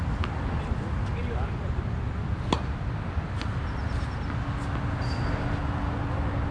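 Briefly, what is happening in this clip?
Tennis balls struck by racquets on a hard court, heard as scattered sharp pops over a continuous low rumble.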